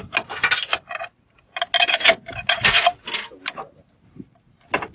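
Metal clicks and clacks of a helicopter machine gun's action being worked by hand: quick clusters in the first second and again from about two to four seconds in, then one last sharp click near the end. The gun is being checked with headspace and timing gauges, the firing pin dropping on the go gauge.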